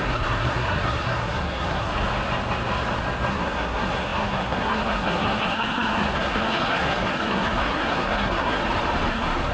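Freight train's tank cars rolling past at steady speed: a continuous noise of steel wheels on the rails with a faint rhythmic clatter, heard from inside a parked car.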